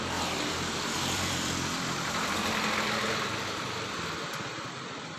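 A truck passing close by on the road: engine hum and road noise grow louder, peak about halfway through, then fade.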